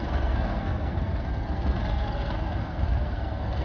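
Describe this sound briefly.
Class 37 diesel locomotive's English Electric V12 engine running as it slowly pulls a test train away along the platform, with a steady low rumble that grows a little louder as it draws nearer.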